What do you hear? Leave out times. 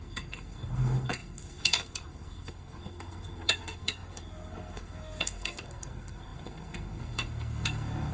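Metal tyre levers clinking and scraping against the rim of a Yamaha Mio scooter's rear wheel while the tyre bead is pried over the rim, in scattered sharp clicks and knocks.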